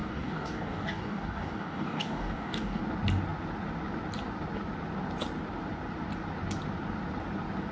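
Eating by hand: chewing a mouthful of rice and roast pork, with a few short, sharp clicks scattered through, over a steady background hiss.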